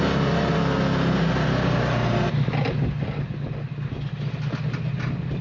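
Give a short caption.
Vehicle engine running steadily while driving on a dirt road.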